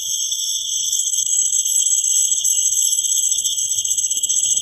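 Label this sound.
insects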